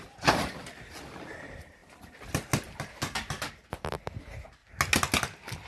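Paintball markers firing: one sharp pop about half a second in, then scattered pops and a quick burst of several about four and a half seconds in.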